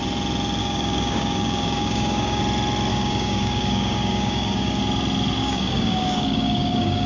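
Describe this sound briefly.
Electric suburban train (EMU) standing at the platform, humming steadily with a high electrical whine.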